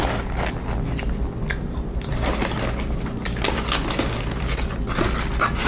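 Close-miked chewing and crunching of crispy lemon pepper chicken wings, with short crackles. In the second half, paper liner crinkles and the foam takeout box rustles as a hand picks through the wings.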